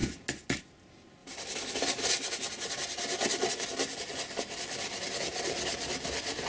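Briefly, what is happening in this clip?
A stiff bristle brush dry-brushing white acrylic paint across a canvas.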